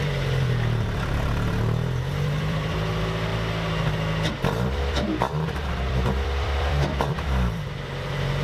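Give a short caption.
Mazda Miata NB's four-cylinder engine, freshly fired up through a new M2 Motorsport exhaust with its silencer fitted, idling steadily.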